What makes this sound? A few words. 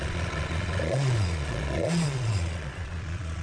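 motorcycle engine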